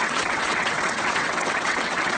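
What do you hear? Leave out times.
Crowd of people applauding, a steady dense clapping.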